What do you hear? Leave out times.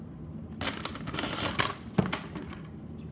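Plastic toy-capsule packaging being handled close to the microphone.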